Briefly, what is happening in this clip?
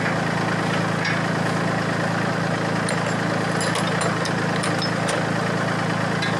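Kubota compact tractor engine idling steadily while metal clicks and clanks come from the subsoiler being pinned to the three-point hitch.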